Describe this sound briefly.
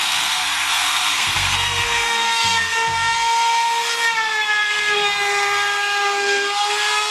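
Trim router running with its bearing-guided bit cutting along the edge of a wooden board: a steady high motor whine over the hiss of the cut. The pitch shifts slightly and abruptly a few times.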